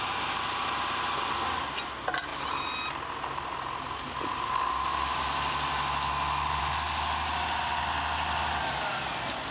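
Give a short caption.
Diesel engine of a John Deere tractor running under load as it drives over a silage pit to compact the grass.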